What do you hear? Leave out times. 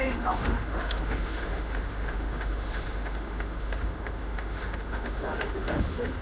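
Van engine running, heard from inside the cab as a steady low hum, with a few brief snatches of voices.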